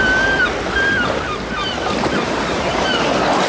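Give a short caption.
Shore ambience on a tidal flat.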